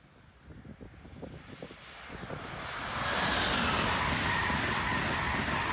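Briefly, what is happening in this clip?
Amtrak Acela Express high-speed trainset passing at speed.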